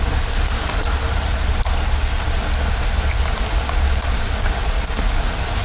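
Light scattered clicks and scratches of a Eurasian red squirrel's claws on a dead log as it forages, over a steady low rumble. A couple of very brief high peeps come in near the middle and near the end.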